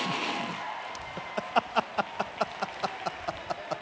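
A short burst of crowd noise fading away, then a run of quick, even hand claps, about five a second, starting about one and a half seconds in.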